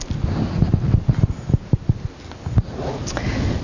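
Microphone handling noise: irregular low thumps and rustling, like a microphone rubbing against clothing, with no speech.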